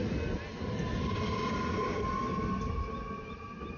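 Trenitalia 'Pop' electric multiple unit pulling away: wheels rumbling on the rails under a high electric whine that rises slightly in pitch as the train gathers speed. The sound fades in the last second as the train draws away.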